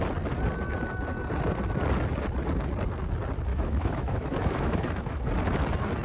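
Loud, steady rush of wind buffeting the microphone and spray hissing from the wake of a jet ski running at speed.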